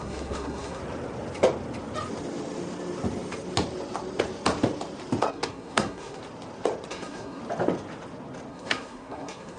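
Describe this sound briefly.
Hands slapping and patting rounds of flatbread dough on a wooden work table.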